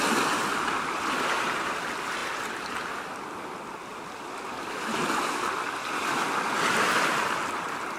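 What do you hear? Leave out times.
Small sea waves washing onto a pebble beach.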